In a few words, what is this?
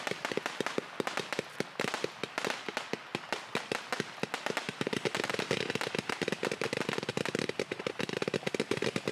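firework cake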